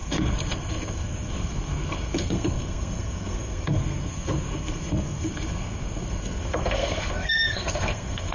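Scattered light knocks and clicks of wood and metal as a wooden stop block and bar clamp are repositioned on a miter saw's fence, with a short metallic clink about seven and a half seconds in. The saw is not running.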